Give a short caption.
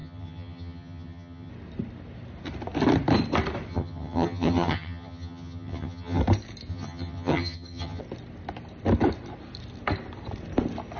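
A bunch of keys on a keyring jangling as one key is dragged through the packing tape on a cardboard box to cut it open, with scraping and tearing of the tape.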